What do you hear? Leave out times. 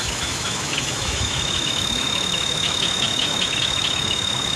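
Night insects calling.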